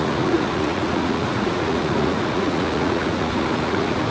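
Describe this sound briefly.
Waterfall pouring into its pool: a steady rush of falling water.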